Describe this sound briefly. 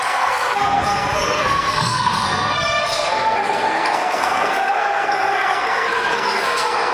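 A basketball being dribbled on a hardwood gym floor during game play. It sits under a steady background of indistinct voices echoing in the gym.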